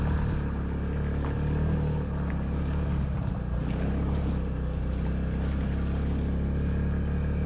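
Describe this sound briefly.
Honda Ruckus scooter's 49 cc four-stroke single-cylinder engine running under way on a gravel road.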